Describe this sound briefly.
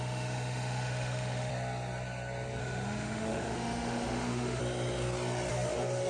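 Gas backpack leaf blower engine running steadily.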